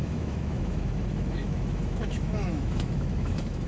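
Steady low drone of a Scania R440 truck's diesel engine and road noise, heard from inside the cab while cruising.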